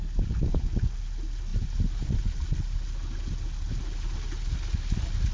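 Water trickling and running through a concrete box culvert, a steady hiss, with low bumps on the microphone in the first half.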